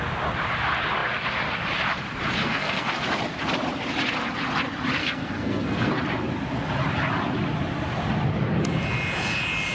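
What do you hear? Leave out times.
North American F-86 Sabre jet flying overhead, its jet noise swelling and wavering.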